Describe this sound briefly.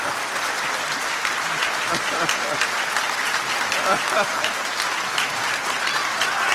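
A large audience applauding at length.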